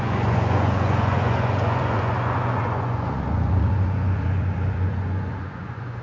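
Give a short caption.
Road traffic: two cars pass one after the other, each swelling in and fading away over a steady low engine hum.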